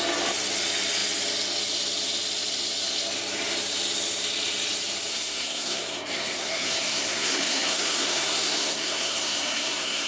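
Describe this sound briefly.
Small wood lathe running with a steady motor hum while a hand-held turning tool cuts and scrapes a spinning wooden spindle, giving a continuous rubbing hiss of shavings.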